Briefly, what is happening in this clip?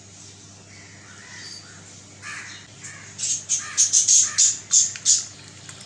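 Crows cawing.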